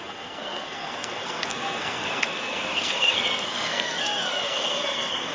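Electric longboard rolling over asphalt as it approaches: a hiss from the wheels that grows louder, with the drive motor's high whine that sinks gradually in pitch as the board slows.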